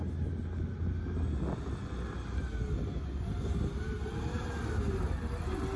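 McNeilus ZR automated side-loader garbage truck with a natural-gas engine driving up and slowing as it pulls alongside the carts: a steady engine rumble with a wavering whine over it.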